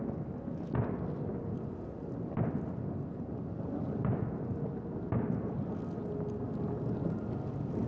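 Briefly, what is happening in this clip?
Aerial firework shells bursting in a display: about nine sharp booms at irregular intervals, some close together, over a steady background.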